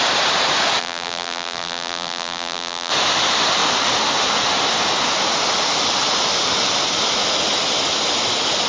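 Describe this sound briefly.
Steady rushing of a waterfall and fast mountain stream, an even roar of falling water.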